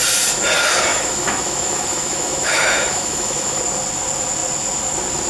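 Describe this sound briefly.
A man breathing heavily.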